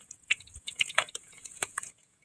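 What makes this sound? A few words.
frying oil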